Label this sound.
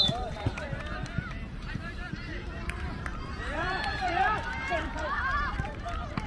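voices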